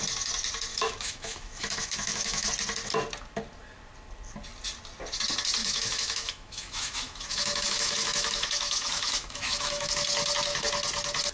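Nylon engine-cleaning brush scrubbing inside the fuel injector holes of an intake manifold, wet with alcohol, in scratchy stretches of a few seconds. A few sharp knocks come through, the loudest about three seconds in.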